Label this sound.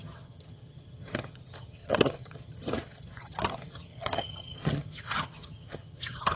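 chewing ice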